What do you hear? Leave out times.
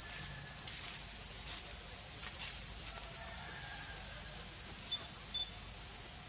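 Steady, high-pitched chorus of forest insects, unbroken throughout, with a few faint ticks here and there.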